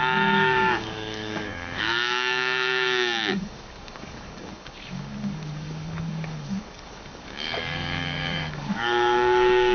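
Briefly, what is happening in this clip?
A herd of cattle mooing.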